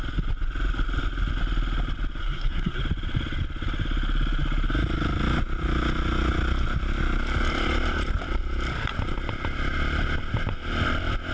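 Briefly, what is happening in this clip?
Enduro dirt bike engine running, heard from the bike itself, with clatter and knocks from riding over rough ground.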